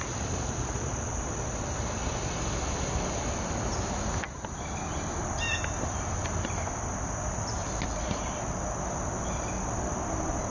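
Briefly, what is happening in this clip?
Steady, high-pitched chorus of crickets.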